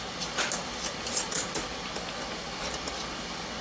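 Metal screw band being twisted onto a glass canning jar over its lid: a series of short clicks and scrapes of metal on glass threads in the first two seconds or so.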